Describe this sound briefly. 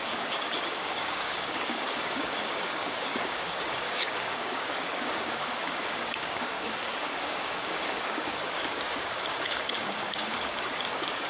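Steady rushing of a small river. Over it, faint scraping of a knife blade stroked along a hand-held whetstone, with a few sharp clicks.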